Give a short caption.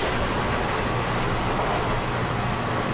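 JR 719 series electric train running: a steady hum.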